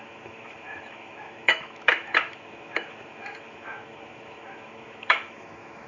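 A metal fork clinking against a small ceramic soup bowl: about five sharp clinks between one and a half and five seconds in, the loudest near the start and near the end.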